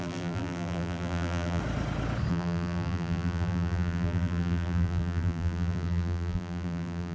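Steady low hum of an idling engine, with a slight change in its tone about two and a half seconds in.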